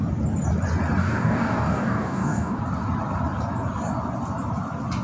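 Outdoor woodland ambience: a steady low rumble and soft hiss, with faint, short, high bird chirps a few times.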